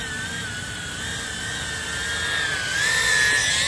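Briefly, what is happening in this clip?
Darwin FPV tiny whoop drone's small motors and ducted propellers whining, the pitch wavering up and down with the throttle.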